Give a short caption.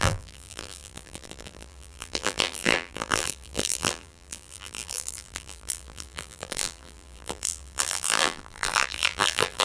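A Kinder Joy egg being unwrapped and opened: its foil wrapper and the foil and paper lids on the two plastic halves crinkling and tearing as they are peeled off.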